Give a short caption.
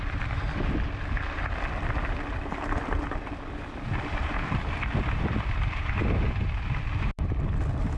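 Wind buffeting an action camera's microphone, a steady low rumble over the noise of mountain-bike tyres rolling on loose gravel.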